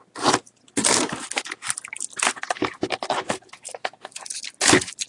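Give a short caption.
A Topps baseball card pack being torn open and the cards pulled out and handled: irregular tearing, crinkling and scraping of wrapper and card stock.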